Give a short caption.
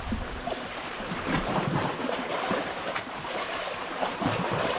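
Sea water washing and lapping in clear shallows.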